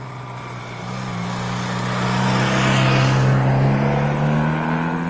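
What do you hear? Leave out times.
1991 BMW R80S air-cooled flat-twin motorcycle accelerating up through the gears toward the listener.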